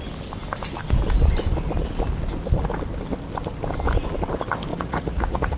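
Thick yogurt-based doogh soup bubbling in a pot over a wood fire, with faint, irregular pops as bubbles break the surface. A low rumble sits underneath from about a second in.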